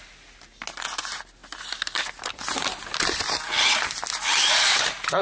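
Sticky-note paper being handled and pulled off a small toy car: irregular crinkling and rustling with small clicks, starting about half a second in after a near-silent moment.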